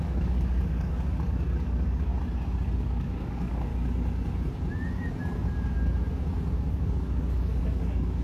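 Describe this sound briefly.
A boat engine running with a steady low rumble.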